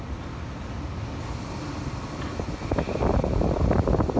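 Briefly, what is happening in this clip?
Wind buffeting the microphone over a low outdoor rumble.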